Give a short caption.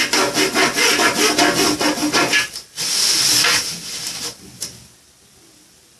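Cotton tricoline fabric being cut across its width.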